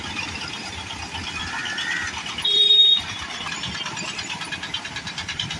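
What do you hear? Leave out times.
Busy mixed road traffic crossing a railway line: motorcycle, truck and bus engines running and pulling away.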